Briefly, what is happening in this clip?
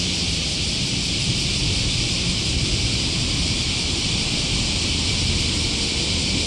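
A steady, high-pitched insect chorus drones without a break, with a low rumble underneath.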